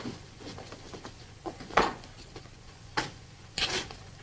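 Scattered footsteps and small knocks over a faint steady hum, with one louder knock about two seconds in and a short scuffing sound near the end.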